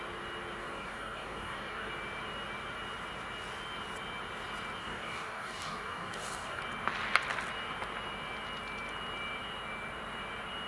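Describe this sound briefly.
Steady machinery roar from the berthed ro-pax ferry Mecklenburg-Vorpommern's engines and ventilation fans.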